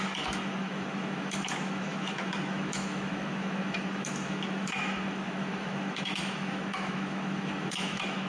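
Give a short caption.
Irregular short runs of metallic clicks from a wrench working the housing bolts on a Tohatsu 20 hp four-stroke outboard's lower unit as they are snugged down. A steady low hum runs underneath.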